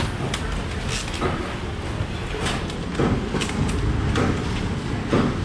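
A run of short scraping strokes as a small knife peels the skin off a round green fruit held in the hand, over a steady low background hum.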